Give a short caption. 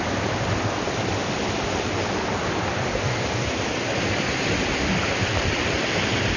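Water of a rocky stream running steadily over stones and small cascades into pools.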